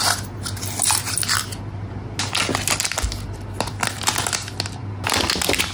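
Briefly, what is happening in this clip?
Unboxing handling noise: rustling and crinkling of tissue paper and foil bags, with scattered sharp clicks and taps as the box and parts are handled.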